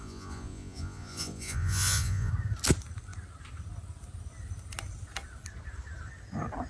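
A pocket lighter struck once with a sharp click about two and a half seconds in, just after a brief rustle of handling; faint handling clicks and rustles follow.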